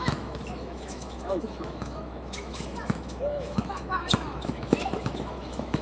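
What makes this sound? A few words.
basketball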